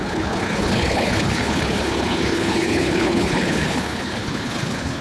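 Several go-kart engines running hard as the karts pass close by, the sound swelling to a peak about two and a half seconds in and then fading.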